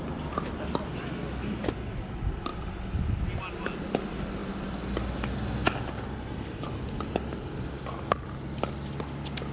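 Sharp, irregular pops of plastic pickleballs being struck by paddles and bouncing on the courts, about one or two a second, over a steady low hum and faint voices.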